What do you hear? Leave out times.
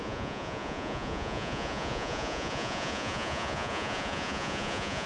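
Boeing 787-8 Dreamliner on final approach with its landing gear down, its two jet engines at approach power: a steady rush of jet noise that grows slightly louder as the aircraft comes nearer.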